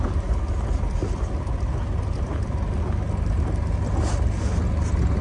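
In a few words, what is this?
footsteps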